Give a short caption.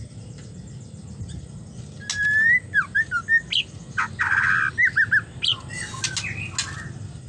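Female white-rumped shama calling in several bouts of rapid rattling chirps and short whistled notes, with pauses between the bouts and a few sharp clicks.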